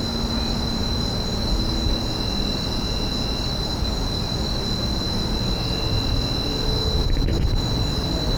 Soundscapes > Nature
Loud cricket and motorcycle
Recording crickets in backyard of my house in Columbus Ohio and motorcycle revs in background. Recorded by me zoom h1 essential
Motorcycle, revving